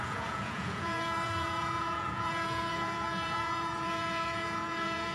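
A loud, steady horn-like tone starts about a second in and holds without changing pitch, over a constant low rumble of noise.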